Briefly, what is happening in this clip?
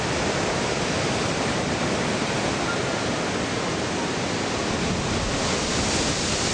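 Ocean surf breaking and washing over coastal rocks, a steady rush of noise.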